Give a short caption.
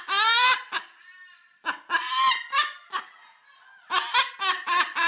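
Amazon parrot imitating human laughter.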